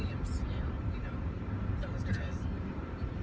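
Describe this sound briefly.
Steady low rumble of a car on the move, heard from inside the cabin.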